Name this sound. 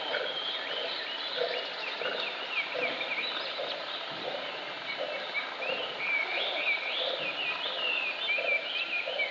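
birds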